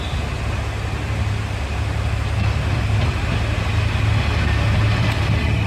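JR Shikoku 1000 series single-car diesel railcar approaching slowly, its engine running with a low rumble that grows louder as it nears, with a single knock about two and a half seconds in. A bird chirps briefly at the start.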